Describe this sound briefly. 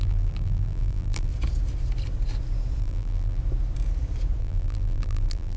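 Scattered light clicks and ticks of a small screwdriver and gloved fingers working the screws out of a laptop's display hinge, over a steady low hum.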